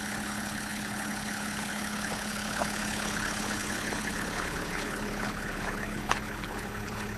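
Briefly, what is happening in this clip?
Toyota Coaster bus's 1HZ six-cylinder diesel engine idling steadily, with a couple of light clicks of footsteps on gravel.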